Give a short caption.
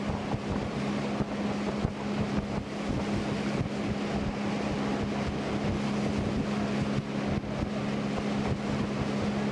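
Motorboat engine running steadily as the boat moves along the river.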